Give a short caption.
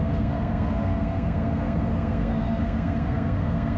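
Scania K270UB bus's rear-mounted 9.3-litre five-cylinder diesel and driveline heard from inside the saloon while under way, a loud rumble with road noise.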